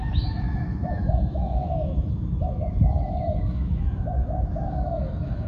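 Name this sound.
dove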